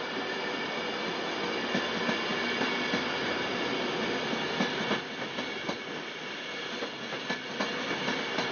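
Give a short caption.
A train running past on the rails, its wheels clicking over rail joints over a steady running hum.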